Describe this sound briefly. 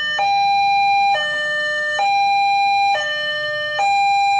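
Railway level-crossing warning alarm sounding as the crossing closes for an approaching train.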